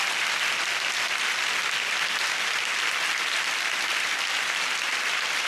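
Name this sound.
applause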